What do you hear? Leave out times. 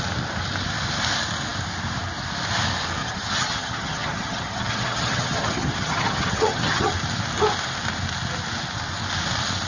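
Open wood fire crackling under a wok of nettle leaves that sizzle in the heat: a steady hiss with scattered sharp pops.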